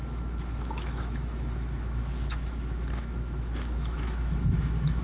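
Spoon dipping and clicking in a bowl of raisin bran and milk, with a few light, wet clicks and a low thump near the end, over a steady low hum.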